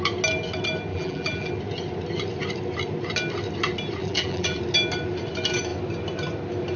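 Wire whisk beating yogurt in a glass bowl, its wires ticking and clinking irregularly against the glass, over a steady low hum.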